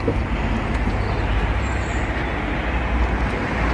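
Steady outdoor background noise: a low rumble under a soft, even hiss, with no distinct knocks or clicks.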